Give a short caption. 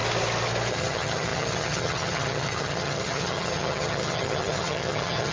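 Tractor engine running steadily while powering an AFT 100 trencher.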